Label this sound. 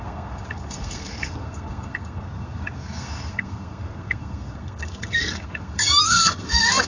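dog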